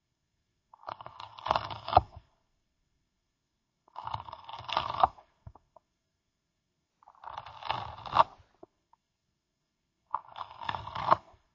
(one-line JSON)
{"title": "Mont-Saint-Guibert, Belgique - Famished snail eating", "date": "2016-05-31 21:40:00", "description": "Recording of a famished snail, eating a carrot. This poor snail was completely starving in the garden. I embarked him and I gave him a good carrot. At the beginning, he was extremely afraid, but a few time after, he was so happy of this improvised meal !\nWhat you hear is the radula, the snail tongue, scratching methodically the carrot. It was completely magical to hear him on the first seconds, as this is normally inaudible, I let him eating a banquet ! I named him \"Gerard\" the Snail ;-)", "latitude": "50.64", "longitude": "4.61", "altitude": "116", "timezone": "Europe/Brussels"}